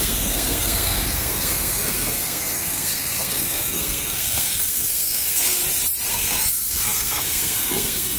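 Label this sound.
pressure washer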